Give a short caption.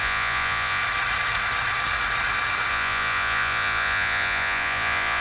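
HO scale model train running along its track, heard from a camera riding on it: a steady whirring hiss of the small motor and wheels on the rails, with faint scattered clicks.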